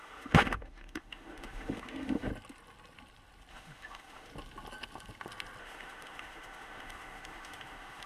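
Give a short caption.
Underwater sound through a camera housing on a speargun.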